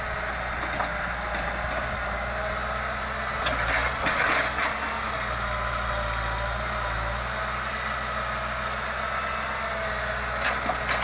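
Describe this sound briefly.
Hitachi excavator's engine running steadily while its grapple works through brush.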